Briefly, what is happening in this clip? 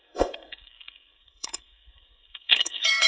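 A large crisp appalam (papad) cracking as it is snapped apart by hand.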